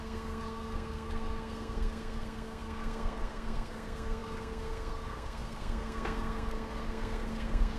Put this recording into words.
Recorded at Anton Schmid Promenade under Nussdorfer Schleusen Bridge with a Zoom H1 and dead kitten. ship pass by around 15:00.